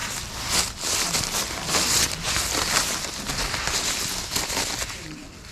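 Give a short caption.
Crinkly nylon windbreaker and its clear plastic bag rustling as they are handled and the jacket is pulled out and unfolded.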